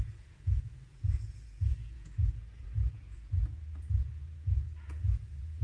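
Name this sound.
thumping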